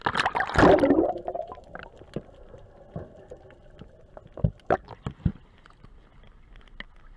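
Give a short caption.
Sea water sloshing and splashing around an action camera carried half-submerged at the surface, with repeated sharp splashes and gurgling as it dips in and out of the water.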